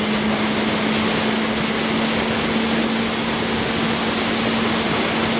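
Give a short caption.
Yamaha R1 motorcycle's inline-four engine running at a steady highway cruise under a heavy rush of wind noise.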